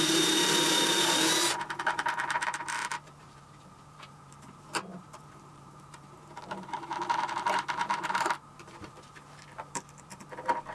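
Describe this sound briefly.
Cordless drill running in three short bursts, boring screw holes through a carpet-covered subwoofer box around a speaker terminal cup. Small clicks and taps of parts being handled come before it, and fainter ticking and scraping of a screwdriver driving the cup's screws comes after it.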